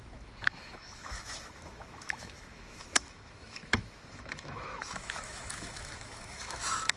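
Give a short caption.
Background sounds aboard a bass boat.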